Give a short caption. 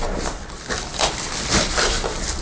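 Plastic shrink wrap being torn and crinkled off a sealed trading-card box.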